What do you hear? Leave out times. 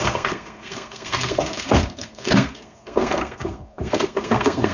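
A cardboard pillow box being opened and unpacked: irregular knocks, scrapes and rustling of cardboard and plastic wrapping, in short bursts with brief pauses.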